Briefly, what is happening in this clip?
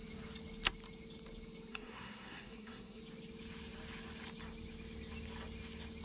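Steady low hum.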